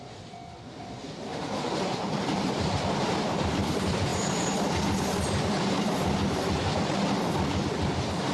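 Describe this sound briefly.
Shin-Keisei electric commuter trains at a level crossing, with a crossing warning bell ringing as one steady tone. A passing train fades away.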